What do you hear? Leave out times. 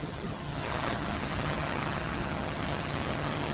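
Storm-driven surf breaking on a sandy beach and washing up the sand, with wind buffeting the microphone.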